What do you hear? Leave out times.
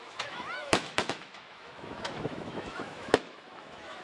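Aerial firework shells bursting overhead.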